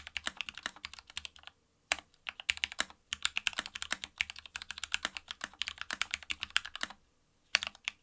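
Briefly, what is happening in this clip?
Fast typing on a KEMOVE 61 SnowFox 60% mechanical keyboard fitted with lubed Gateron Red linear switches and modded stabilizers, set on a cloth desk mat: a rapid, continuous patter of keystrokes broken by several brief pauses between phrases.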